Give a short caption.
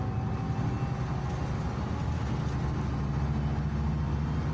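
A Scania Citywide LE city bus heard from inside the passenger cabin while driving: engine and road noise, with the engine note rising and falling several times as the bus accelerates and shifts, and a faint rising whine. A steady hum of one pitch runs underneath.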